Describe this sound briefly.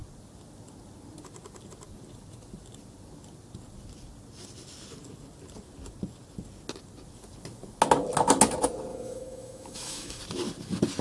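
Small handling noises of wires and a soldering jig: light clicks, taps and scrapes.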